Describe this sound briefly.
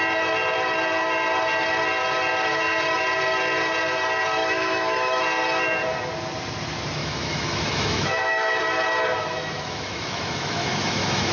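A diesel locomotive's air horn sounding the grade-crossing signal as the train approaches: two long blasts, a short one and a final long one.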